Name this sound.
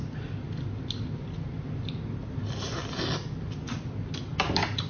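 crab eating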